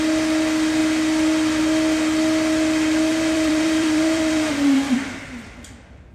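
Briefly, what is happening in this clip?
Countertop blender blending a fruit-and-avocado smoothie.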